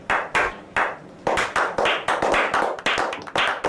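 Several people clapping hands: single slow claps at first, quickening from about one and a half seconds in into faster, denser clapping.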